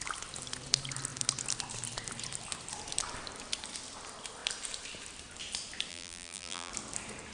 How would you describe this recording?
Very tiny sounds in the Hutberg abandoned undeground mine.